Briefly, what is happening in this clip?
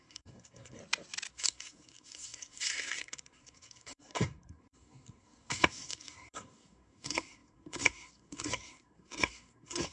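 A kitchen knife peeling the dry, papery skin off an onion with crackly tearing.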